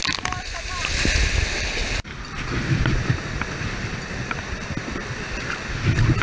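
A person jumping into a deep rock pool: a loud splash right at the start, then the hiss of churned water settling. About two seconds in, it cuts abruptly to people wading through a shallow stream, the water sloshing around their legs.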